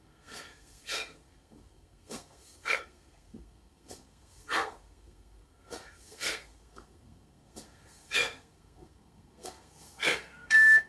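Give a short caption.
A man's forceful exhalations from exertion during mountain climbers.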